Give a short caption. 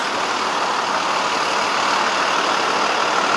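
City street traffic.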